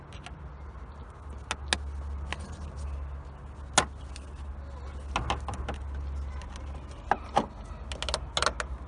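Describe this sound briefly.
Irregular sharp metallic clicks and clinks of hand tools and a hose clamp while the upper radiator hose is pushed on and clamped in a car's engine bay, over a steady low hum.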